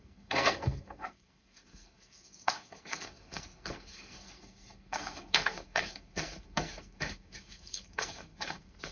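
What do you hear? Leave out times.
Tarot deck shuffled by hand in an overhand shuffle.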